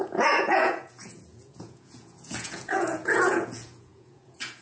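Boston terrier barking in short bursts: two loud barks in the first second, then a few softer ones about two and a half seconds in.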